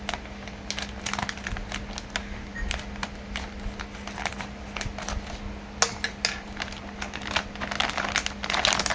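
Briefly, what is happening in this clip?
Plastic packet of frozen momos crinkling as it is handled and cut open with scissors: irregular rustles and sharp snips, with a faint steady hum underneath.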